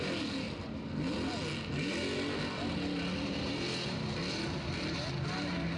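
Mud truck engine revving hard, its pitch rising and falling over and over as the throttle is worked.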